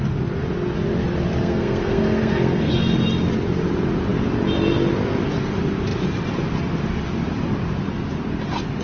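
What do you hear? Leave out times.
Steady low background din with indistinct voices, and a few light metallic clicks from metal spoons against an aluminium ramyeon pot.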